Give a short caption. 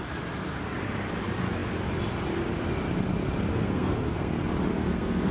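Jet engine noise of an Airbus A320 airliner on final approach: a steady rumble with a low hum that grows gradually louder as the aircraft nears.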